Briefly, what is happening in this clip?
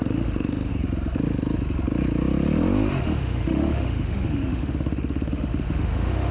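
ATV engine running continuously under way.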